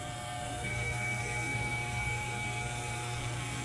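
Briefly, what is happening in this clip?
Corded electric hair clippers buzzing steadily as they shave long hair off a head.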